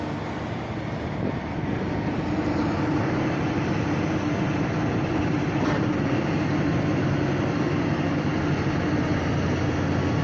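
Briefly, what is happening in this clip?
Vossloh G1700 diesel-hydraulic shunting locomotive running as it moves tank wagons past.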